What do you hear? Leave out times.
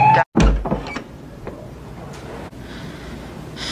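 Ambulance siren wailing, its pitch rising and falling.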